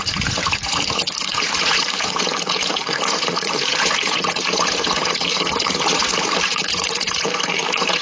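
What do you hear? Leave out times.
A thin stream of water from a hose pours steadily into a plastic tub while a parakeet bathes in it, flapping its wet wings and splashing, with a louder splash now and then.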